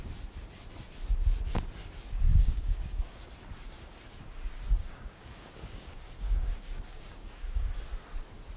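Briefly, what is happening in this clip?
A chalkboard being wiped clean with a cloth: repeated rubbing strokes making a steady hiss.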